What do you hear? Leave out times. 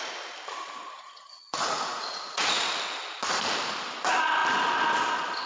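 Badminton rally.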